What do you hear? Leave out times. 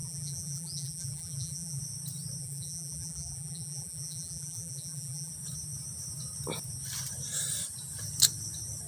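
Steady chirring of crickets and other insects, several high pitches held constant.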